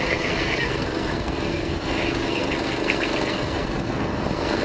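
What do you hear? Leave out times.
Go-kart engine running hard under way, heard from on board, over a steady rush of noise.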